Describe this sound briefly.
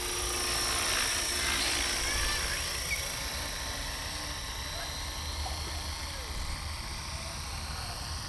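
Electric RC helicopter, an Ikarus Eco 7 in a Bell Jet Ranger body, flying circuits.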